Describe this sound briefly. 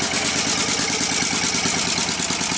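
1983 Yamaha XV750 Virago's air-cooled V-twin engine running steadily, with a rapid, even beat of firing pulses, soon after being brought back to life after years of sitting. Its carburettors need a thorough rebuild.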